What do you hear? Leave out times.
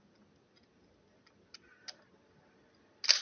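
Irregular light clicks and taps of a plastic toy train wagon and a marker being handled on a table.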